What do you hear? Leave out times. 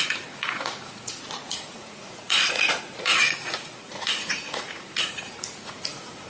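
Close-miked eating: chewing and crunching of pomegranate seeds.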